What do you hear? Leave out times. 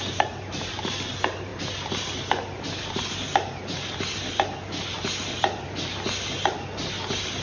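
MG-HC60 double-wall paper cup machine running. A steady motor hum and hiss.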